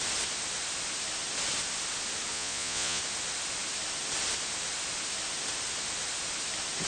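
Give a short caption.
Loud, steady static hiss filling the recording.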